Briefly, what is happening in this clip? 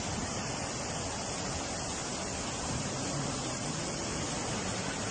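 Floodwater rushing down a street: a steady, even rush of moving water.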